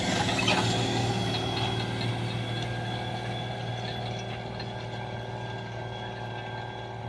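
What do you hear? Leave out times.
Belarus MTZ 3022 tractor's diesel engine running steadily under load while pulling a tillage unit.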